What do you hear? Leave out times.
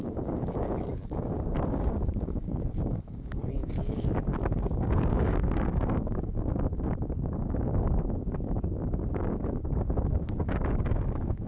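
Wind buffeting the microphone, loud and low, with rustling and crunching of dry cereal stubble underfoot as the person filming walks through the field.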